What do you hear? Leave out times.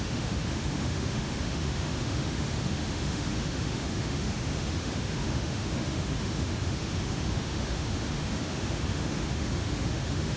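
Water pouring over a dam spillway and rushing through whitewater rapids: a steady, unbroken rush, heaviest in the low end.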